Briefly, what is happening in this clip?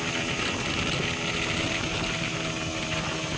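Speedboat engine running at a steady pitch while towing, over the continuous rush of water from the wake.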